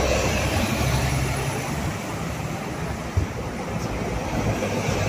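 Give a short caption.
Hong Kong double-decker tram standing at a stop.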